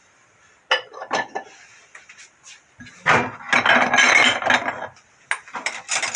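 Kitchen dishes and utensils clinking and clattering: a few separate clinks, then about two seconds of dense clatter in the middle, then more scattered clinks near the end.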